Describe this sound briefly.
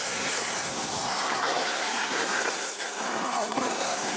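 Two drift cars driven in tandem, engines revving hard with the pitch swinging up and down as the throttle is worked, over screeching tyres sliding on the asphalt.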